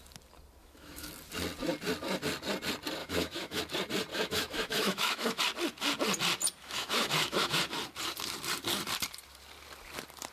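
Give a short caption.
Hand saw cutting through a wooden branch in quick, even back-and-forth strokes.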